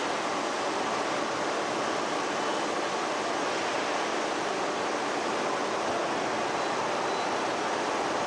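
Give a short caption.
Steady, unbroken roar of heavy industrial machinery noise, with no distinct hammer blows standing out.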